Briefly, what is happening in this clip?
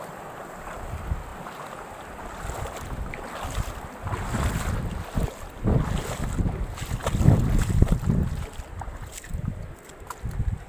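Shallow river water flowing over rocks, a steady rush.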